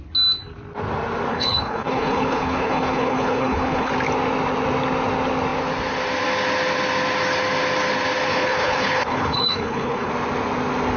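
Induction cooker beeping short high beeps, twice near the start and once about nine and a half seconds in, as its touch controls are used. In between, its cooling fan and coil hum run steadily while the coconut-milk pudding mixture heats in the pan, and the hum drops to a quieter level near the end.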